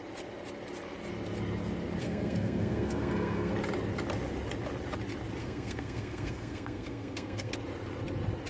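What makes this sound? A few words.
wiring connector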